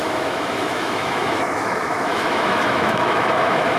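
Airbus A320 airliner's jet engines during its flare and landing, a steady rushing engine noise that swells slightly near the end.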